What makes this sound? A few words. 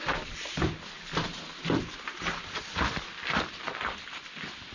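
footsteps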